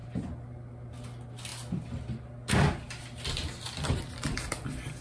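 A kitchen cupboard door shut with one sharp knock about two and a half seconds in, followed by faint clicks and rustling of things being handled.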